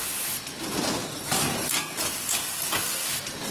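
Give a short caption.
Automatic packing and wrapping machine for microwave popcorn bags running: a steady mechanical clatter with repeated sharp clacks at uneven intervals.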